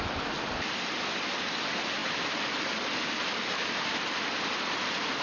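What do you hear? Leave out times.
Steady rush of water from a small mountain stream cascading over rocks.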